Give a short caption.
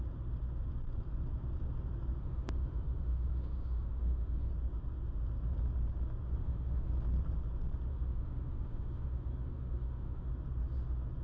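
Morris Minor Traveller's four-cylinder engine and road noise heard from inside the car on the move.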